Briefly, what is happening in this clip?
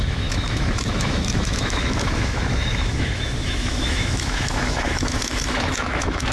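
Mountain bike descending a rough gravel fire road at speed: wind rushing over the microphone with the tyres crunching and the bike rattling over loose rocks.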